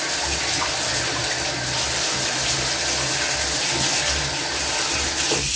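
Kitchen tap running into the sink while hands rinse something under the stream, then turned off about five and a half seconds in.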